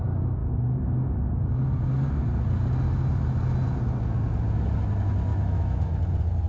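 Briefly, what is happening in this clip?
Snowmobile engine running steadily under way.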